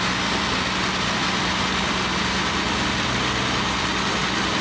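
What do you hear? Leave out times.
Ten-wheel dump truck's diesel engine speeding up and held at raised revs while the hydraulic hoist tips the bed and the soil slides out.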